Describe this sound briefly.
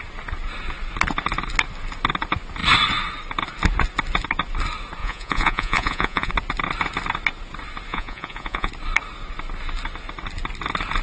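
Mountain bike rolling over a rocky dirt trail: the tyres crunch on gravel under a steady low rumble, and the bike gives a dozen or so sharp knocks and rattles at irregular intervals as it hits rocks.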